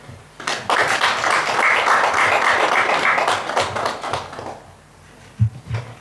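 A handful of people clapping for about four seconds, starting about half a second in and fading out. Two soft low thumps follow near the end.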